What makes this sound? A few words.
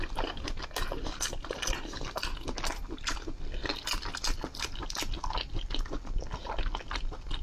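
chewing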